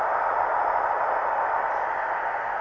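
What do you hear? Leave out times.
Sound decoders (ESU version 4) in a pair of model HST 125 power cars playing a diesel engine idling sound through their small speakers, steady and unchanging. The model HST represents the original 1976 units, whose power cars had Paxman Valenta engines.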